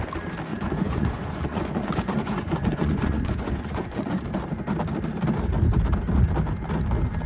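A ridden palomino horse's hooves falling on a gravel path at a walk, a steady run of hoofbeats.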